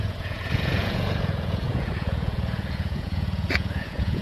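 Mini Willys jeep's 150cc petrol engine running steadily with a fast, even firing beat as the little jeep drives off across tarmac. A single sharp click comes about three-quarters of the way through.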